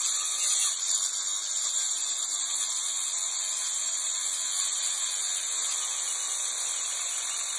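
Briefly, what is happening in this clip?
Angle grinder with a thin cut-off disc cutting into metal.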